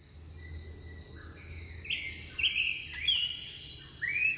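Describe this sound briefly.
Insects trilling steadily.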